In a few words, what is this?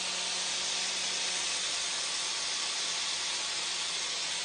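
angle grinder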